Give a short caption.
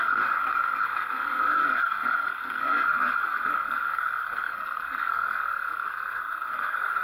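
Enduro motorcycle engine running as it is ridden along a rough woodland trail, heard from onboard, its level rising and falling with the throttle and terrain.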